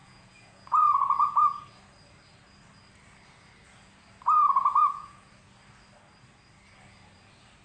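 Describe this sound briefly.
Caged bulbul calling.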